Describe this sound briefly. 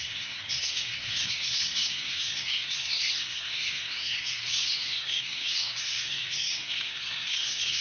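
A flock of budgerigars chattering: many short chirps and warbles overlapping into a steady, dense twitter.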